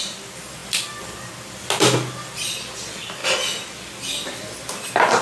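Small sharp plastic clicks and knocks from handling a plastic inline bed switch and wire connectors: one click about a second in, a louder click with a low knock about two seconds in, and a quick run of clicks near the end.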